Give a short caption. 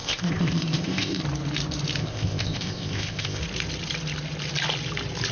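Water splashing and sloshing as stinging catfish are rinsed by hand in a steel bowl, with water dripping and pouring off the lifted fish and over the bowl's rim.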